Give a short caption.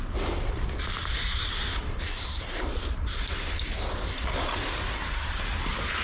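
Aerosol spray paint cans hissing against a wall in a run of short and longer sprays, each cut off by a brief pause, over a steady low rumble.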